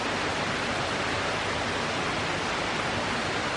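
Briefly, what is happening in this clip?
Steady, unbroken rushing of water, an even hiss with no single events standing out.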